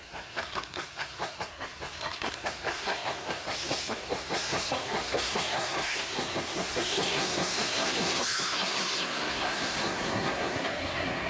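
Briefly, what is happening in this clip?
South African Railways steam locomotive approaching with its train.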